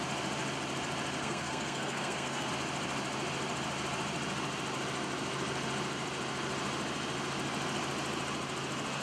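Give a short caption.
Helicopter engine and rotor running steadily in cruise flight: a constant drone with a steady low hum underneath.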